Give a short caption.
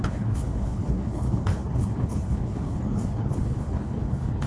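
Tarot cards being handled and pulled from the deck, a scatter of light, irregular clicks and snaps over a steady low background rumble.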